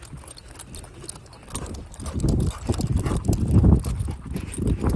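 Footsteps of a person in rubber clogs walking on a concrete sidewalk, about two steps a second, getting louder about two seconds in.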